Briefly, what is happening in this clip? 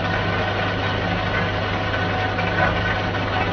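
Metal lathe running steadily while a boring bar cuts the inside of a free-cutting mild steel part: a constant motor hum with a faint steady whine and the light hiss of the cut.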